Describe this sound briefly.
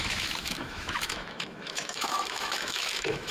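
Irregular rustling, crinkling and scraping of a line worker's clothing and gear as he works close against a wooden utility pole, with scattered sharp clicks and knocks.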